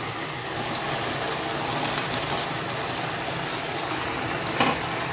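Thick chilli-Manchurian sauce sizzling steadily in a hot pan as fried baby corn is mixed in, with one sharp knock about four and a half seconds in.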